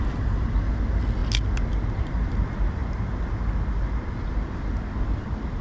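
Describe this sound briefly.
Steady rush of river water with a low rumble of wind on the microphone, and a few light clicks.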